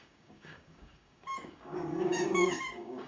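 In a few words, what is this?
dog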